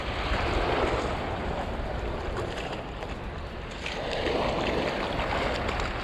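Small waves washing in over shallow water at the shoreline, surging twice, with wind buffeting the microphone throughout.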